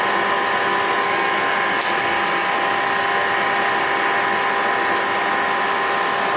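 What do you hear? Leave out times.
Steady machinery hum made up of several constant tones over a haze, with a few faint short clicks from handling the metal hose coupling.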